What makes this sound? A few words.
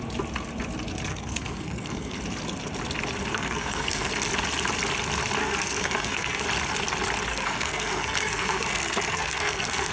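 deep fryer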